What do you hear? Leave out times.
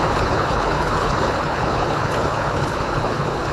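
Rain falling steadily: a continuous, even hiss that does not let up.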